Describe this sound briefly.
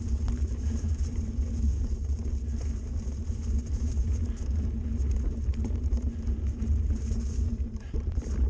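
Mountain bike riding over a leaf-covered dirt singletrack, picked up by a bike-mounted action camera: a steady, loud low rumble of wind and trail vibration on the microphone, with small knocks and rattles now and then as the bike goes over bumps.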